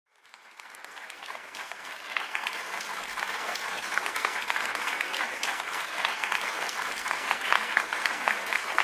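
Applause from many people clapping, fading in about half a second in and growing louder, then holding steady.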